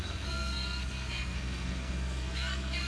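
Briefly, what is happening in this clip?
Cab noise inside a Land Rover Defender 90: the engine and drivetrain drone steadily as it drives slowly along an unmade track.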